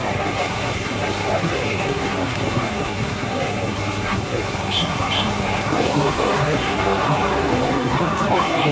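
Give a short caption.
Busy open-air market ambience: many overlapping background voices and chatter over a steady low rumble of road traffic and engines.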